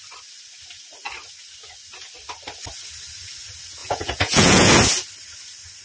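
Onions sizzling quietly in oil in a kadai, with a scatter of small knocks and clicks as carrot pieces are gathered and put into a plastic electric chopper. About four and a half seconds in, a loud rushing noise lasts under a second.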